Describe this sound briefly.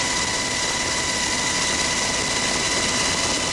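UH-60 Black Hawk helicopter in flight, heard from inside the cabin: a steady engine and rotor noise with a constant high whine running through it.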